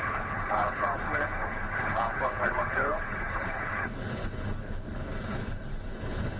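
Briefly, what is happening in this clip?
Steady drone inside an ASK 21 glider's cockpit on aerotow: airflow rushing over the canopy, with the tow plane's engine running ahead.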